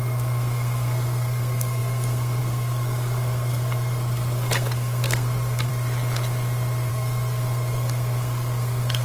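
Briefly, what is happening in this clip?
A steady low electrical hum with fainter, higher whine tones is the loudest sound. Over it come a few soft clicks and crinkles from the clear plastic iPod Touch box being handled as he works a piece of plastic off it.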